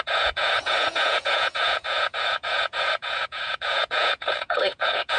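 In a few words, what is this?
radio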